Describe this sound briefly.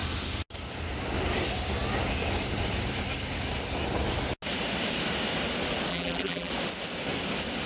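Steam locomotive moving slowly with a steady loud hiss of steam blowing from its open cylinder drain cocks.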